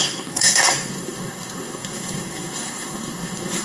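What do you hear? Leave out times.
A spoon clinking and knocking against a stainless-steel soup pot during stirring.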